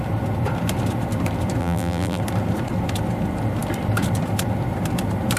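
Small hail (graupel) pellets ticking irregularly on a car's windscreen and bonnet, heard from inside the car over a steady low hum.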